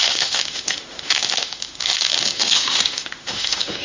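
Foil wrapper of a baseball card pack crinkling in several bursts as it is worked open and the cards are pulled out, fading near the end.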